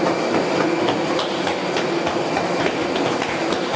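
Walking along an airport boarding corridor: footsteps and irregular clicks and rattles on the hollow floor over a steady hum.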